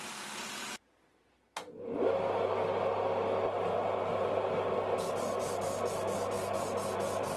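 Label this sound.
belt grinder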